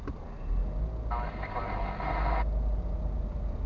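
Low, steady rumble of a car moving slowly in city traffic, heard from inside the cabin. About a second in, a thin, tinny voice-like sound, as from a radio, plays for just over a second and stops abruptly.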